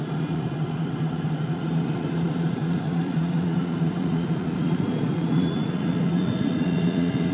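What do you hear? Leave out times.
MD-82 airliner's tail-mounted Pratt & Whitney JT8D turbofans heard from inside the cabin, spooling up for the takeoff roll.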